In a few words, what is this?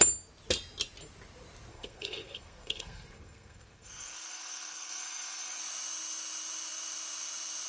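metal tool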